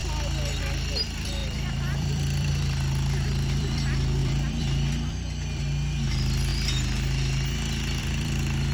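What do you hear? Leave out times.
Engine of a compact machine moving a portable building, running steadily with a low hum.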